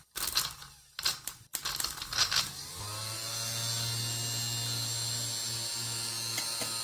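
A few handling clicks, then about three seconds in a brushed DC motor starts up and runs steadily, spinning a brushless motor through a shaft coupling: an even hum with a high hiss. The brushless motor is working as a generator under load, heating a coiled resistance wire.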